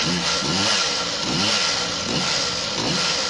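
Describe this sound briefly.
Honda DIO water-cooled two-stroke scooter engine running.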